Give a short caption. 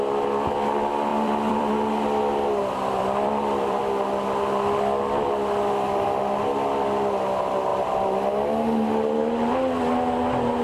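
Water-jet 50-horsepower outboard on an inflatable boat running hard, its pitch dipping and rising again several times as the throttle is eased and reopened, over a steady rush of water.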